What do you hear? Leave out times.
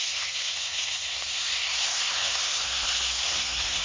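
Pieces of seasoned wild bird frying in hot oil in a stainless steel pan.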